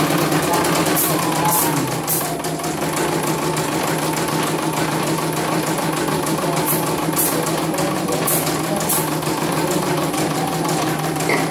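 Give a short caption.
CNY computerized embroidery machine running, its needle stitching a design at a steady pace.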